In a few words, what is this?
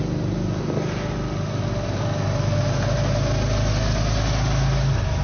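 motor scooter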